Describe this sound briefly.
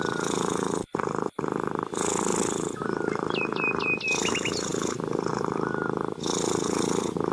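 Domestic cat purring loudly and steadily.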